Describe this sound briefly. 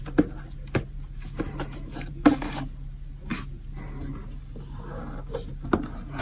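Ribbon and cardboard gift box being handled: faint rustling as a satin ribbon is untied and slid off.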